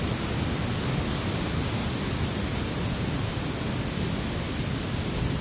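Steady, even outdoor background noise: a constant hiss with a low, fluttering rumble underneath and no distinct events.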